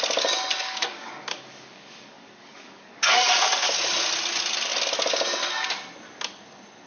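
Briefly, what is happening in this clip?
Toyota VVT-i four-cylinder engine.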